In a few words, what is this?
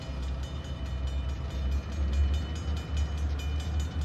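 diesel locomotive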